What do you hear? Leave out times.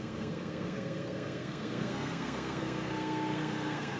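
Small scooter engine, a Honda Today's 50 cc single, running steadily at idle.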